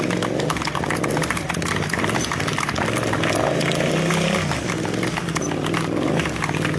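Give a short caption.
Stunt motorcycle's engine held at steady revs with small throttle changes while the rider keeps it up on one wheel.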